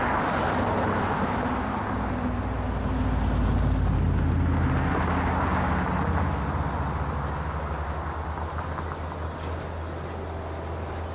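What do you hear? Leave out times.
Road traffic.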